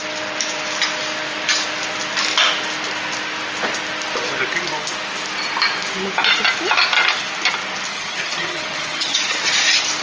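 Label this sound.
griddle sizzle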